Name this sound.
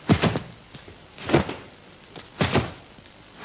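martial arts punches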